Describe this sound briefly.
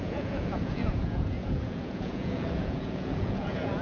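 Wind buffeting the microphone with a steady low rumble, over the background chatter of people in an open area.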